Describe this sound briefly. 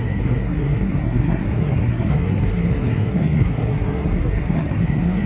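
Steady low rumble with a constant hum and a faint high-pitched whine: the background machinery and traffic noise of an elevated railway station, with no train passing.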